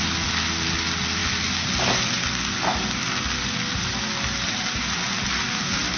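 Onion, garlic and ginger paste sizzling steadily in hot oil in a nonstick kadai as it is stirred with a silicone spatula, with two brief louder strokes about one and a half and two and a half seconds in. The paste is being fried down until its raw smell goes.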